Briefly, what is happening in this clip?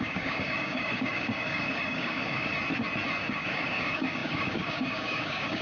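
Electric hand mixer running steadily, its beaters whipping cake batter in a plastic bowl, with a steady whine and scattered light clicks.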